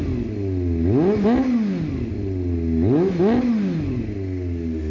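Suzuki GSX400 Impulse's water-cooled inline-four, heard at the exhaust tip of its aftermarket WR'S muffler, idling and revved in quick double throttle blips about every two seconds, falling back to idle after each.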